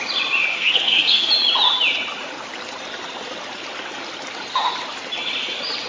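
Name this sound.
birds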